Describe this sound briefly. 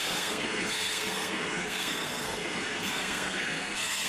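1800 W canister vacuum cleaner running with a steady motor whine, its brush nozzle drawn over a Leonberger's long coat; the rushing-air hiss surges and drops again and again as the nozzle strokes through the fur.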